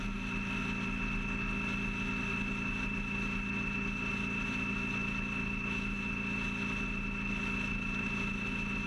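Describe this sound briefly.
Vehicle engine running steadily at freeway cruising speed, with road noise. Its note shifts slightly a few times.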